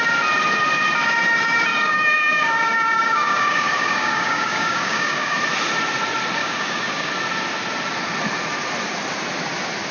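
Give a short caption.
Steady rush of whitewater from the Eisbach's standing river wave.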